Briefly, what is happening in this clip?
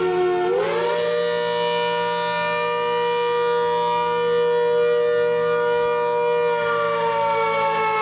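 ACA Hurricane 130 MKII outdoor warning siren sounding a wail during a test, its horn rotating.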